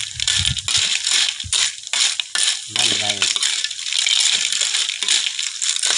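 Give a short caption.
Stir-fry sizzling in a wok over a wood fire.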